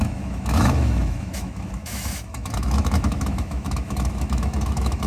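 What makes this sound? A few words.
car engine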